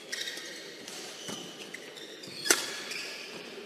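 Badminton rally: rackets striking the shuttlecock in a run of sharp hits, the loudest about two and a half seconds in, with short shoe squeaks on the court floor between them.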